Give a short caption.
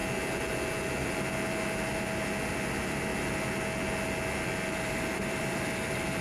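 TIG welding arc on a stainless steel sanitary pipe flange: a steady hiss with a thin steady whine over it.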